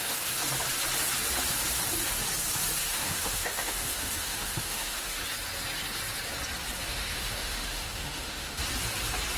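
Stuffed squid frying in a pan, a steady sizzle of the bubbling oil and juices around it, with a couple of small pops.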